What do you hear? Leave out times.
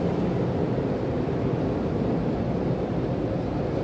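Belanger automatic car wash tunnel equipment heard from inside the car's cabin. It makes a steady mechanical hum with a few held low tones, along with water and spray hitting the car.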